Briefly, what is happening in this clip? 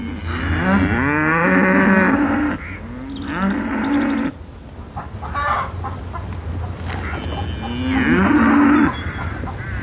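Cattle mooing.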